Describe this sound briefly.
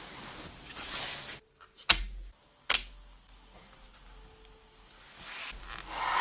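Gloved hands rustling as they handle a laptop RAM stick.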